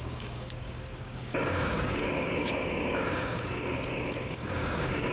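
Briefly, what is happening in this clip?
Crickets chirping steadily at night as a continuous high pulsing trill.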